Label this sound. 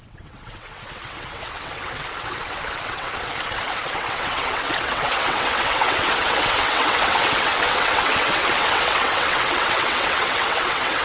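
water feature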